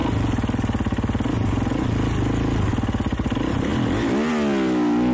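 Snowbike engine (a dirt bike on a snow track kit) chugging at low revs with a fast pulsing beat, then revving up sharply about four seconds in and holding at high revs under load.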